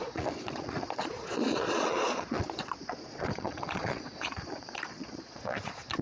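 Close-up eating sounds: a man chewing a mouthful of rice and smoked pork with irregular wet smacks and clicks, while his fingers gather rice on a banana leaf.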